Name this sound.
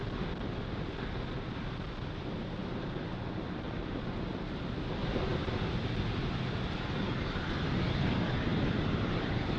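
rocket engine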